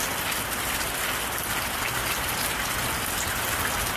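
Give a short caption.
Steady rain falling on a paved road, a constant hiss dotted with many small drop ticks.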